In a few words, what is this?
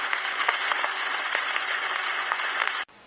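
static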